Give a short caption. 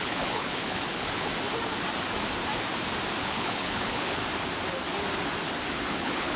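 Water of a waterfall cascading over mossy rock ledges close by: a loud, steady rush.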